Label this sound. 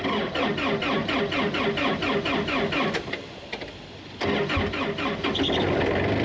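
air compressor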